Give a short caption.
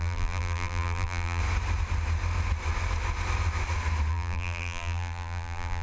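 Go-kart running at racing speed, heard from on board: a motor whine that rises and falls with speed through the corners, over a heavy steady rumble from wind and vibration on the mounted camera.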